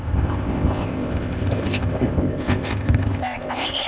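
Go-kart engine running as the kart drives along, a steady low rumble that gets louder in the first half-second.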